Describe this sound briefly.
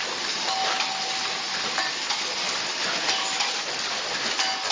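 LTPT-40A effervescent-tablet tube filling machine running: a dense, steady clatter of tablets and metal parts clinking over a hiss.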